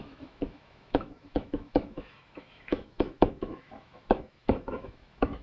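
A pen tapping and knocking against an interactive whiteboard while handwriting a chemical equation: a string of short, irregular taps, a few each second.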